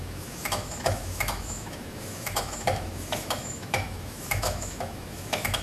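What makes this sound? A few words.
knife sharpener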